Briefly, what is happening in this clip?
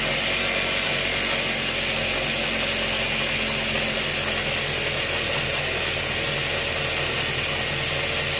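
Juki DDL-8700-H industrial sewing machine running steadily under the pedal, driving its bobbin winder as thread winds onto the bobbin.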